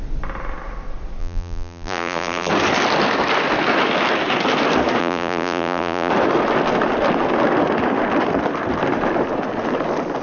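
A loud, dense crackling hiss that starts abruptly about one and a half seconds in and holds steady, easing slightly near the end.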